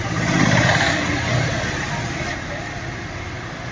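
A motor vehicle passing by, its noise swelling about a second in and then slowly fading, over a low steady background hum.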